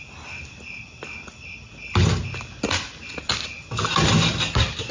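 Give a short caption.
Basketball dribbled on a concrete driveway.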